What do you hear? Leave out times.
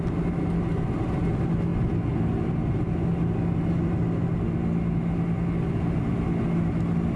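Boeing 747-400's four General Electric CF6-80C2 turbofan engines running at takeoff thrust, heard inside the cabin from a window seat over the wing, as the jet accelerates down the runway, lifts off and climbs away. A loud, steady drone with a low hum and an even rumble that hold unbroken throughout.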